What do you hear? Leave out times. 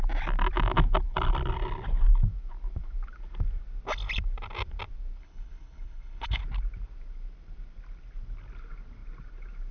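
Raw underwater camera sound of a spearfisher in the sea: water rushing and gurgling against the camera housing, with sharp knocks and scrapes of gear, as he swims, surfaces and handles a speared fish on the spear shaft.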